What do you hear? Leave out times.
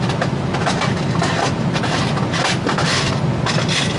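Fleece-lined fabric hammock rustling as it is handled and pulled away from a hand grommet press.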